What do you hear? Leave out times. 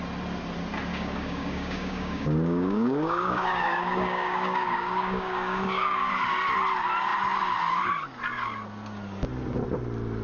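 A BMW M3's twin-turbo straight-six revving hard, its pitch rising and falling, while the rear tyres spin and squeal in three long bouts of wheelspin.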